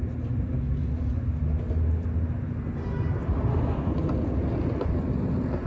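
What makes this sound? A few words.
background rumble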